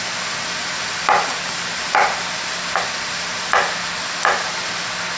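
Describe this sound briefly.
Chef's knife chopping a carrot on a wooden cutting board.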